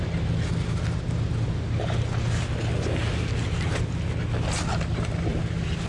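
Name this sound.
motor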